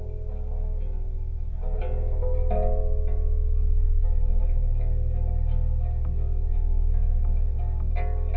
Vosgeliai, Lithuania, cemetery gate
metalic detail on cemetery gate.